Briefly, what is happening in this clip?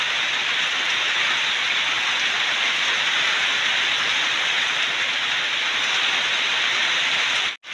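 Heavy rain falling steadily.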